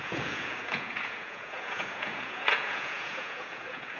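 Ice hockey play in a rink: a steady hiss of skates and arena noise, with a few sharp clacks of stick and puck, the loudest about two and a half seconds in.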